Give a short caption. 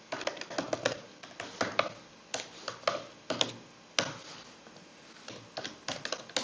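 Typing on a computer keyboard.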